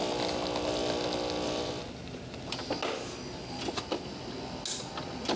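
Gaggia Velasca super-automatic espresso machine's pump humming steadily as it finishes pulling an espresso shot, cutting off about one and a half seconds in. A few light clicks follow.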